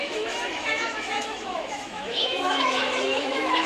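Several children's voices talking over one another, with one girl's voice standing out more clearly in the second half.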